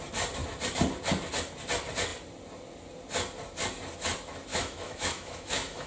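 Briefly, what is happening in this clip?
Raw beetroot being grated by hand on a metal box grater standing on a ceramic plate.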